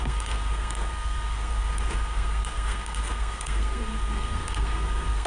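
Computer keyboard being typed on, with scattered key clicks at irregular intervals as numbers are entered, over a steady low hum.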